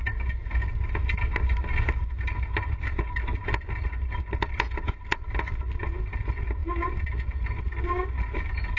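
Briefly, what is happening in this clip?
All-terrain wheelchair rolling down a rough gravel track: a steady low rumble with frequent knocks and rattles of the frame over stones, picked up by a camera riding on it.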